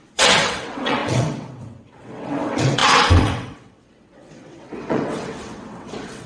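Wardrobe sliding doors run along their track several times, each run a rushing slide of about a second. A dull thud comes about three seconds in as a door stops.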